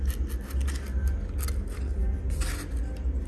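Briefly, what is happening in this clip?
Irregular sharp plastic clicks and taps as hands handle a Vodafone Huawei R219h pocket 4G MiFi router with its back cover off, over a steady low hum.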